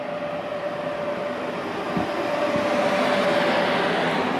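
SBB double-deck InterRegio train, pushed by an Re 460 locomotive at the rear, departing and rolling past. A steady rolling rumble of wheels on rail carries a held whine and grows louder as the front coaches pass, with a couple of light knocks from the wheels.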